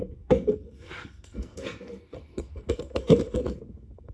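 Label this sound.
clicks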